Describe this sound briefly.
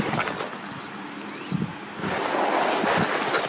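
Osprey giving territorial alarm calls from its nest.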